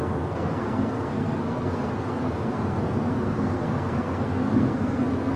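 City park ambience dominated by a steady rumble of surrounding traffic, with a faint low engine hum that swells in the second half.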